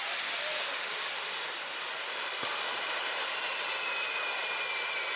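Handmade set-piece fireworks (kasabi, 'umbrella fire') spraying sparks: a steady hissing, crackling rush, with a sharp pop about two seconds in and a faint high whistle slowly falling in the second half.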